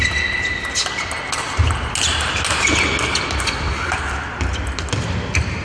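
Table tennis rally: the plastic ball clicking back and forth off the rackets and table in quick, irregular strikes. Short high squeaks of shoes on the sports floor are heard in the first half.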